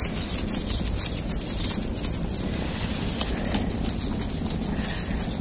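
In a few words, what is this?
cat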